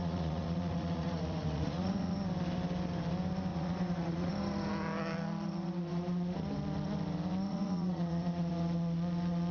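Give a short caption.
Blade 350 QX quadcopter's four brushless electric motors and propellers, heard through the onboard GoPro, running with a steady drone whose pitch wavers as the craft manoeuvres.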